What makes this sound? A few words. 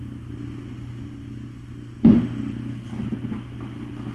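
kitten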